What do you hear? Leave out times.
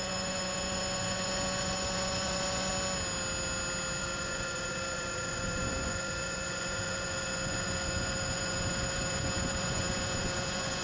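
Electric motor and APC 6x4E propeller of an FPV flying wing, heard from the onboard camera: a steady whine over wind rush.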